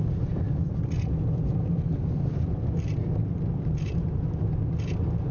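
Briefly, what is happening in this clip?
Steady low rumble of a vehicle driving on a dirt road, with road and wind noise heard from inside the cabin.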